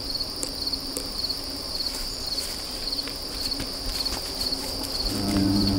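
Insects chirping: a steady high buzz with short chirps repeating about twice a second. Near the end a low sustained tone comes in underneath.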